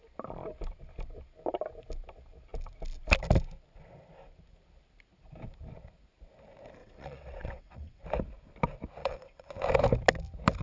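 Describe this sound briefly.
Irregular muffled knocks, bumps and sloshing of water around a submerged camera rig as it is moved along a sunken hull.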